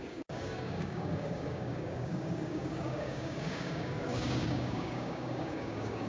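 Indistinct voices in a large echoing hall, with a brief drop to silence about half a second in.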